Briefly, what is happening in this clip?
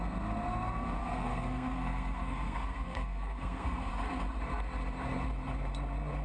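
Open-cockpit race car's engine heard from the driver's seat, its pitch climbing and dropping again and again as it accelerates, shifts and slows for corners, over a heavy steady low rumble of wind and road.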